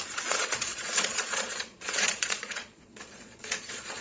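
Sheet of butter paper (parchment) crinkling and rustling as it is pressed and folded into an air fryer basket, in irregular bursts with a short lull about three seconds in.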